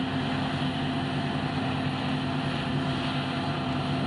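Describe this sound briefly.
Claas Lexion 670 combine harvester working at close range: engine and threshing machinery running in a steady drone while it cuts barley and unloads grain from its auger into a tipper trailer, with the lorry alongside also running.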